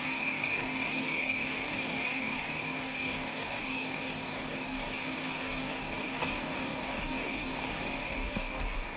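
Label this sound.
computer fan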